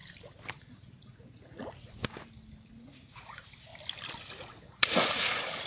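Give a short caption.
Shallow muddy water sloshing and trickling as a woven bamboo basket is worked through it.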